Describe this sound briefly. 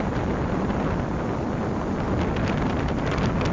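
Loud, steady wind buffeting the microphone on a moving motorbike, mixed with the bike's engine and road noise.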